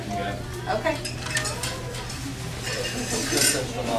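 Light clicks and metallic clinks, scattered through the few seconds with a brighter cluster near the end, over a steady low hum and faint background murmur.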